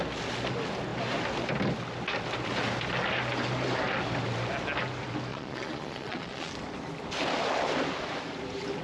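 A cast net thrown from a boat lands on the water with a loud splashing hiss near the end, over wind on the microphone and water against the hull. A low steady motor hum stops a little past halfway.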